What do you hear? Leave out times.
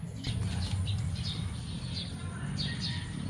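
Outdoor ambience of small birds chirping in many short, repeated notes over a steady low rumble.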